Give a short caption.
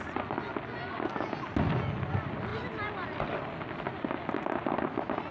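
Aerial firework shells bursting overhead.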